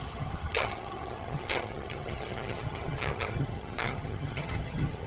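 Aluminium stepladder being moved and set against a corrugated metal silo wall: a handful of sharp clanks and knocks over a low steady rumble.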